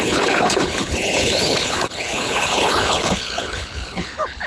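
1/10-scale Losi Baja Rey RC truck driving across gravel: a rough crunching of stones under its tyres with sharp clicks of flung stones, dying down about three seconds in. A few short chirps come near the end.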